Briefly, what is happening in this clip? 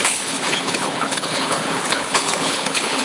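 Pave Huron 8 CNC wire-bending machine working 8 mm galvanised wire: its bending head swings and turns, with repeated clanks and knocks over a steady machine hum.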